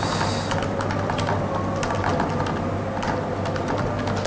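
Laptop keyboard being typed on slowly, a few scattered, irregular keystroke clicks over a low steady hum.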